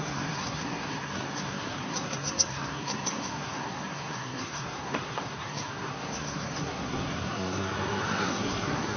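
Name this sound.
traffic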